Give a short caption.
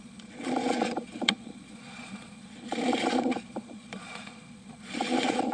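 Push-rod cable of a sewer inspection camera being fed into a drain pipe in short strokes.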